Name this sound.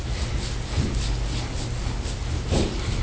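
massage rubbing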